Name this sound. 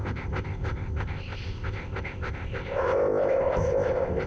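dog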